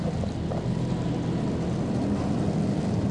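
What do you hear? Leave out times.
Fire engine running with its pump engaged, the engine and pump noise growing steadily louder.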